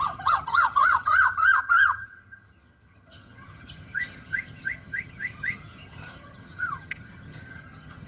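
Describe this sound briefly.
Asian koel calling.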